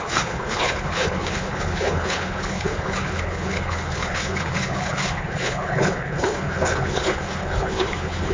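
Labrador eating from a steel bowl: chewing and gulping food, an irregular run of short crisp clicks several times a second.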